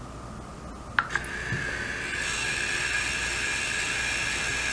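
Bulldog valve robot's electric gear motor stopping at the end of its closing stroke on the ball valve, then after about a second of quiet and a click, starting up again and running with a steady whir as it drives the valve back open.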